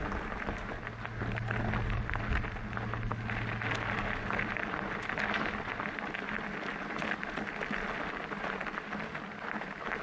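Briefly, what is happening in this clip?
E-mountain bike rolling over a rough track: tyres crunching, with a constant patter of irregular clicks and small knocks from the ground and the bike.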